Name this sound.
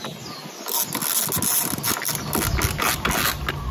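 ratchet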